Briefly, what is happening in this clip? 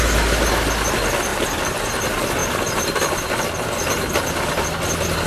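An engine running steadily with a low hum, over general street noise.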